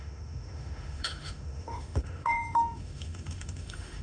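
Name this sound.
dishes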